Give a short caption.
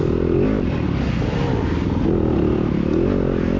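2021 Yamaha YZ250FX dirt bike's single-cylinder four-stroke engine, heard from on board, revving up and down as the bike is ridden hard, its pitch rising and falling constantly with throttle and gear changes.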